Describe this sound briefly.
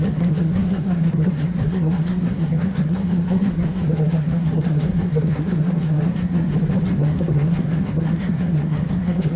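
Steam locomotive running along the line, heard close up from a microphone mounted on the front of the locomotive: a steady rumble from the engine and its wheels on the rails.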